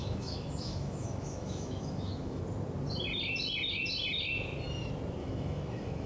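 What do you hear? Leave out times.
Wild songbirds singing.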